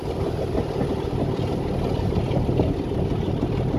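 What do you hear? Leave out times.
Class 25 diesel locomotive D7612 running with its Sulzer six-cylinder engine working steadily.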